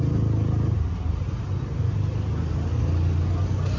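Street traffic: a motor vehicle engine running close by, loudest at first and fading after about a second, then a steady low traffic rumble.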